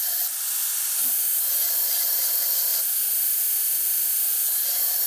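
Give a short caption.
Belt grinder running while an S35VN stainless steel knife blade is ground against the belt, a steady machine sound with a hissing grind.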